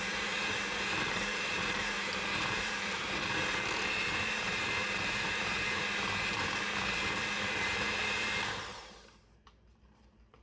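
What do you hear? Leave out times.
Hamilton Beach electric hand mixer running steadily with a hum and a high whine, its wire beaters whisking butter, icing sugar and vanilla into buttercream in a glass bowl.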